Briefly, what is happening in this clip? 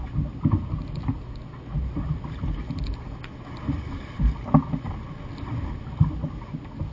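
Choppy seawater slapping against the hull of a drifting bass boat, with irregular low thuds and a few sharp knocks.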